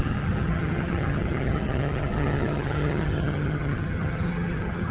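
City street traffic: a steady low engine rumble and hum from buses and cars on the road alongside.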